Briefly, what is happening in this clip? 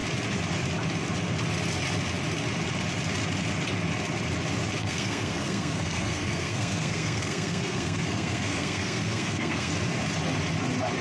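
Steady rushing noise of stir-frying over a gas burner, as a wooden spatula tosses rice vermicelli in a wok, with a few light knocks of the spatula against the pan.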